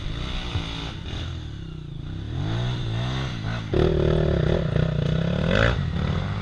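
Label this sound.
dirt bike engine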